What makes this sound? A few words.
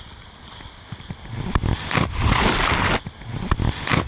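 surf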